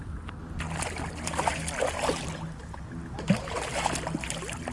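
A hooked crucian carp thrashing and splashing at the water's surface close to the bank as it is played on the rod, in two bouts of splashing.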